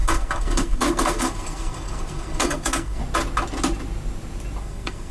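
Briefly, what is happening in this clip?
Pioneer CT-P720WR cassette deck clicking: bursts of quick sharp clicks from its transport buttons and mechanism as it is switched between functions, with a faint steady hum in places. The deck has been re-belted and its mechanism still keeps stopping and will not fast-forward or rewind.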